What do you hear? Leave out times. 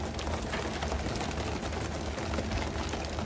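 Steady drone of a pole-and-line tuna boat's engine, with the hiss of its water sprayers spraying off the stern onto the sea surface.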